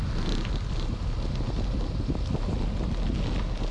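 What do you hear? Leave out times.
Steady wind buffeting the microphone, a heavy low rumble, with a few short knocks or rattles scattered through it.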